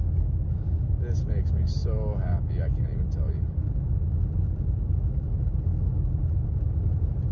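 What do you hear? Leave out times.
Steady low rumble of a Subaru driving slowly on a snow-covered road, heard from inside the cabin.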